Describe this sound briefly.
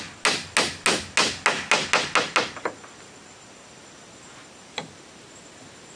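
Hammer blows on the split-bamboo ridge cap of a bamboo roof.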